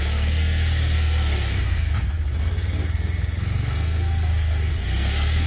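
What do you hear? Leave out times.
2016 Honda Pioneer 1000 side-by-side's parallel-twin engine running, a steady low drone.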